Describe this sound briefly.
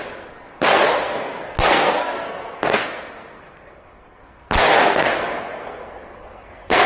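Weco Poison 16-shot firework battery firing its shots one after another at uneven intervals.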